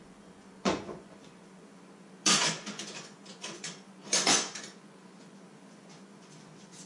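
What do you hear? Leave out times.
Pots, pans and dishes being handled at a kitchen stove.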